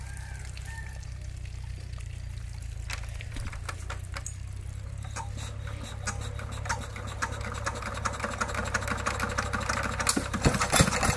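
16 hp single-cylinder horizontal diesel engine running steadily while driving a water pump, getting louder with more clatter in the last few seconds.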